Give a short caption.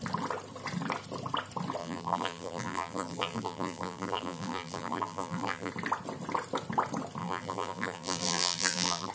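Aquarium bubbler gurgling steadily under water, a fast, irregular stream of small bubble pops.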